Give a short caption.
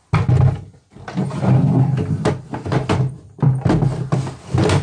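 Knocks, bumps and scraping of hard plastic as a portable embroidery machine and its attached embroidery unit are handled and moved about, in several short bursts with brief pauses between them.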